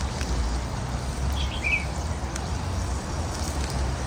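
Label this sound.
bird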